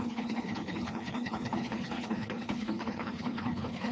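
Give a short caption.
Electric chip-slicing machine's 180-watt motor running steadily with a low hum, its spinning blade disc giving a fast, fine rattle.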